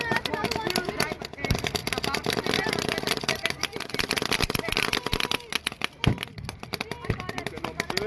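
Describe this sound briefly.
Sustained small-arms and machine-gun fire from infantry in a simulated assault: rapid, dense bursts of shots with little pause throughout.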